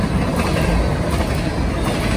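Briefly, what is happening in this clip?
Freight cars of a mixed freight train rolling past close by, the wheels clicking and clattering on the rails in a steady rhythm over a continuous rumble.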